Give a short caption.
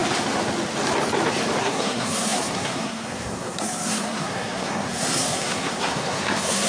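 A steady mechanical hum with a low, even drone running under a wash of background noise, with a few faint short sounds on top.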